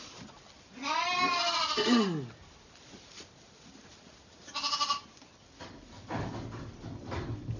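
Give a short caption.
Zwartbles lambs bleating: about six separate wavering bleats.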